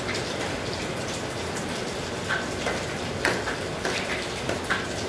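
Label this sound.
hiss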